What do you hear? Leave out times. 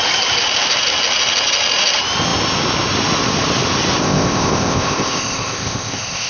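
Drill press spinning a step drill bit through steel tubing: a steady motor whine over grinding metal-cutting noise as the hole is opened out and countersunk. The whine sags in pitch a few times as the bit bites.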